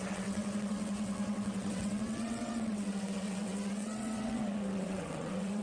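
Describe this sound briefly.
Beagle Drone Kit 2 FPV quadcopter's brushless motors and propellers whining, heard from the camera mounted on the drone.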